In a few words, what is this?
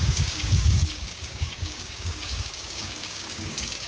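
rain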